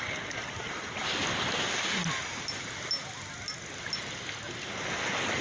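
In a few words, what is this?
sea waves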